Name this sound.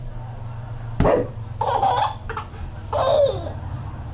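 baby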